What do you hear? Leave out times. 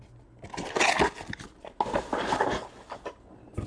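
Wrappers of 2020 Bowman baseball card packs being torn open and crinkled, in irregular spells with short pauses between them.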